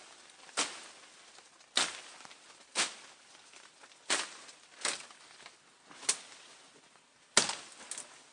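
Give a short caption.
Twigs and small branches snapping as they are pulled and broken by hand in dense undergrowth.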